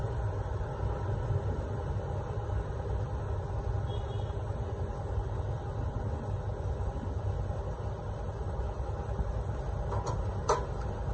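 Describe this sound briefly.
Steady low background rumble, even throughout.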